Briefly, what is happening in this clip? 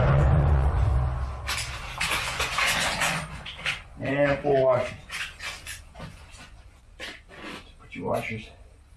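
Hardware being handled while a cart's wheels are fitted: the plastic parts bag rustling, and small metal clips and parts clicking and clinking.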